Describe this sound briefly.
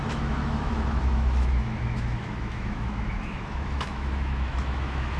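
Road traffic: a steady low rumble, with vehicles passing that swell and fade several times.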